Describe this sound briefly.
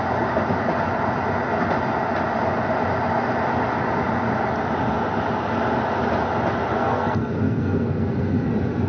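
Passenger train running along the track, heard from inside at the rear of the train: a steady rolling rumble.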